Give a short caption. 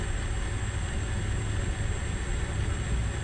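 Small electric motor and propeller of a GWS Slowstick model plane running steadily in flight, heard from on board: a constant drone with a thin high whine, over a heavy low rumble of rushing air.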